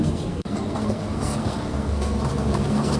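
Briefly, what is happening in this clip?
Pen writing on paper: faint, irregular scratching strokes as an equation is written out by hand.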